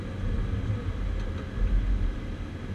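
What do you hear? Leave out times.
Caterpillar 345C UHD long-front excavator's diesel engine and hydraulics running steadily, heard from inside the cab.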